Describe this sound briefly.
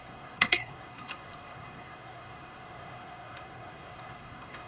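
A wrench clinking against metal hardware while bolts are fastened.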